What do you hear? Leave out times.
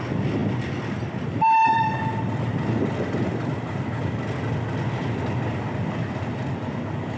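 Vietnam Railways diesel locomotive D13E-719 running, heard from aboard: a steady rumble of engine and wheels on the rails.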